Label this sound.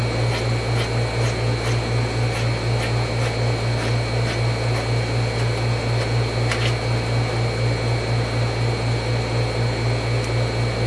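sewing machine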